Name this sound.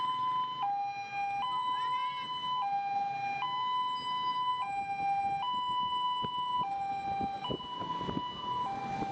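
siren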